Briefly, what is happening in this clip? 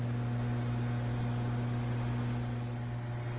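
Steady drone of running power-plant machinery on the turbine floor: a strong low hum with several higher tones above it, over a broad rushing noise.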